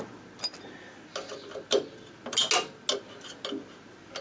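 Irregular metal clicks and taps of a spanner working on the engine-spring bolt of a Motobécane moped, with one short metallic ping under a second in.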